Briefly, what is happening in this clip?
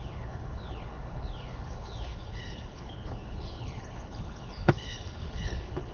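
Songbirds singing throughout, with repeated down-slurred whistled notes and a few quick high trills, over a steady low rumble of outdoor noise.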